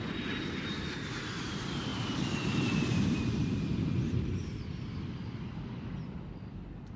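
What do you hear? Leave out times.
A jet aircraft passing close by.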